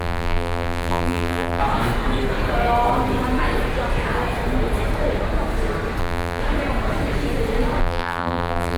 ChiayiStation, THSR - In the station lobby
In the station lobby, Binaural recordings, Zoom H4n+ Soundman OKM II